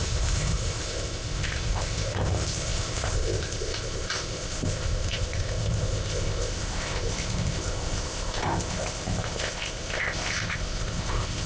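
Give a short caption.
Pangasius fillets sizzling steadily as they fry in oil in a pan, with scattered sharp clinks and knocks of kitchen utensils.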